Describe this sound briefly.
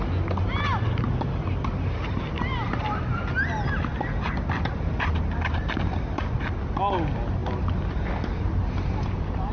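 Tennis rally.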